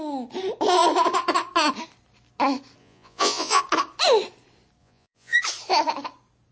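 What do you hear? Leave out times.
A small child laughing in several bouts of quick, high-pitched ha-ha-ha, with short pauses between them.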